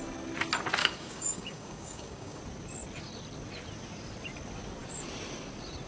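Rural outdoor ambience: a soft steady hiss with short high chirps that repeat irregularly every second or so, typical of insects or birds. A quick cluster of sharp clicks about half a second in is the loudest part.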